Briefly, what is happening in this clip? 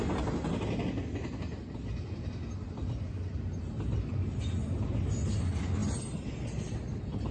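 Loaded double-stack container well cars of a CSX freight train rolling past: a steady rumble of steel wheels on rail with repeated clicking over the rail joints, swelling and easing in loudness.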